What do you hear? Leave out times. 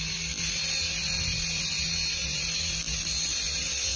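Toy RC mini helicopter's small electric motors and rotor blades whirring as it hovers, pulling up on a toy car tied on a string.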